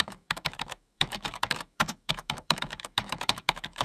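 Computer keyboard typing: a quick run of keystrokes in several short bursts separated by brief pauses.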